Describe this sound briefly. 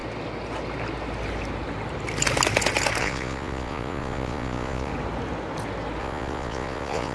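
A golden retriever splashing through shallow water over a steady rushing background.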